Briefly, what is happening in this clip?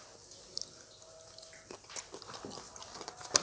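Someone chewing fried duck: quiet, scattered crunches and mouth clicks.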